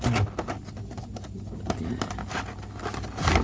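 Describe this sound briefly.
Hands opening a cardboard figure box: card flaps scraping and sliding and plastic packaging rustling.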